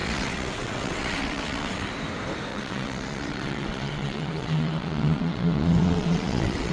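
Street traffic: road vehicles running, with a steady low engine hum growing louder from about four and a half seconds in as a vehicle comes near.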